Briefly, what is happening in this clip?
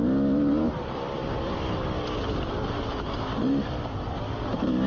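Enduro dirt bike engine heard from on the bike, revving up and down repeatedly as the throttle is opened and closed over rough ground.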